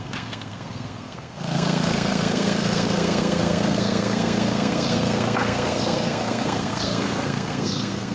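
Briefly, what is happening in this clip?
Outdoor ambience.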